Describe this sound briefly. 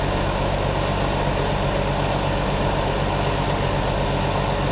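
Fire truck engine running steadily with an even low hum.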